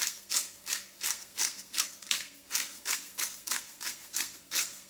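Hand-twisted pepper mill grinding black peppercorns: a steady rhythm of gritty crunches, about three or four a second.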